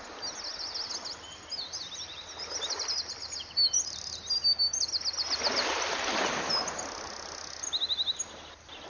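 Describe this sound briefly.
Small birds chirping and singing rapid high trills in two bouts over a steady outdoor background hiss and low hum.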